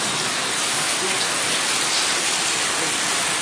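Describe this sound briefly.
Heavy tropical rain pouring down as a steady, dense hiss.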